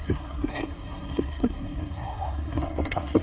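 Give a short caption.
Pit bull puppies moving about in a wooden pallet crate: many light knocks and scrabbles of paws on the wood.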